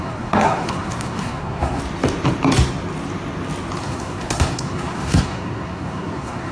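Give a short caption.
Plastic reagent jars being handled and set down on a tabletop.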